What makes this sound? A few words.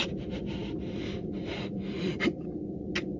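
breathing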